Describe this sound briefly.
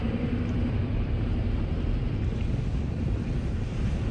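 Fishing boat running at speed, its engine droning steadily under heavy wind buffeting on the microphone and water rushing past the hull.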